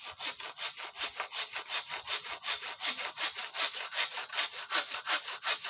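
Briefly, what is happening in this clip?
Hand saw cutting in quick, even back-and-forth strokes.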